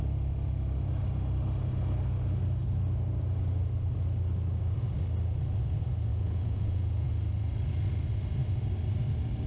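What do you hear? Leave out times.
KTM 1290 Super Adventure S's V-twin engine running under way at cruising speed, with a steady wind rush.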